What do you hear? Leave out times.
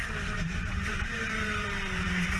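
TM KZ10B 125cc two-stroke gearbox kart engine at racing speed, heard close on board.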